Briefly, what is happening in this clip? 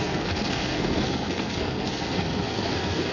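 Heavy rain beating steadily on a car's roof and windscreen, heard from inside the cabin, with the car's engine running underneath.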